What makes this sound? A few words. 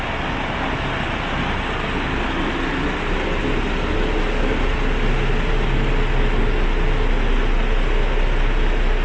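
truck engine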